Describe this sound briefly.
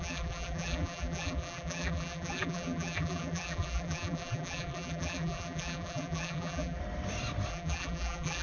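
UV flatbed inkjet printer running a print pass.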